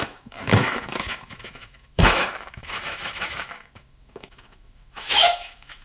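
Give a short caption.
Hands squeezing and rubbing filled rubber balloons, giving rubbery crinkles, squeaks and a few sharp snaps.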